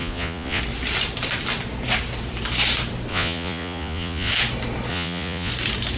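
Soft squishing, rustling strokes of wet, conditioner-coated curly hair being brushed through with a detangling brush and worked by hand, a few strokes a second with one louder one about four and a half seconds in, over a faint steady low hum.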